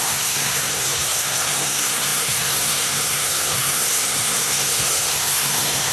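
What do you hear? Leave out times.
Angle grinder grinding steel: a loud, steady rushing noise with a thin high whine that holds without a break.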